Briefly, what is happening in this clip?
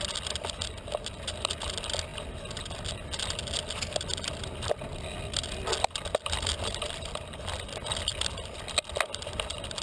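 Felt carbon 29er mountain bike ridden along a dirt trail, heard from on board: a steady rushing rumble, with tyres crunching over the ground and frequent short knocks and rattles from the bike.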